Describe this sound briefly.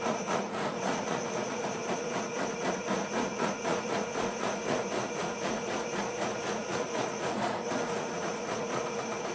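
RIDGID K-50 sectional drain cleaning machine running, its electric motor whirring and the spinning cable rattling steadily as it is fed down a blocked basement floor drain.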